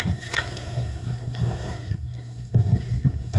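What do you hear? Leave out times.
Scattered light clicks and taps of hands handling a screw and a cordless drill at a recliner's plastic pull-handle bezel.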